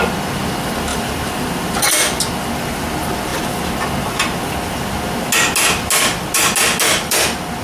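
Hammer blows on a steel punch, driving the roller pin out of a Ford truck door hinge clamped in a bench vise. One strong blow about two seconds in, a lighter one about halfway through, then a quick run of about eight blows near the end, roughly four a second.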